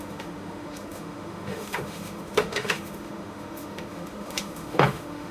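Oily boyoz dough being torn off and pressed into a greased baking tray by hand: soft squishing and handling noises, with a few light clicks, the sharpest about five seconds in.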